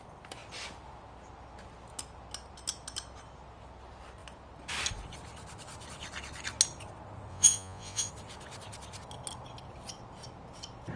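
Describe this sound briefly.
A block of beeswax rubbed onto a hot forged-steel leaf buckle: scattered sharp crackles and pops as the wax melts and smokes on the metal.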